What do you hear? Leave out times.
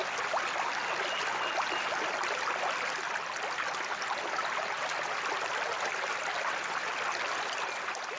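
Water pouring steadily from a sheet-waterfall spillway into a koi pond, with a continuous splashing rush.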